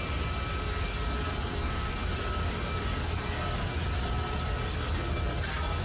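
Boiler-room equipment running: a steady low rumble with a faint steady whine over it, and a brief hiss about five and a half seconds in.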